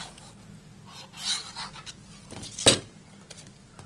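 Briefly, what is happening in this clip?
Sheets of cardstock being handled and shifted across a craft mat: soft paper rustles and rubs.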